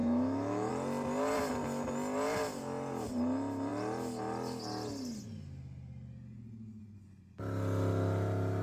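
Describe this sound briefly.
Ford Mustang engine revved hard during a burnout.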